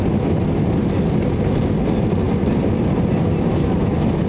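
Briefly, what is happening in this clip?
Steady cabin noise of an Airbus airliner climbing just after takeoff: jet engines and rushing air heard from inside the cabin. The noise is mostly low-pitched and holds at one even level.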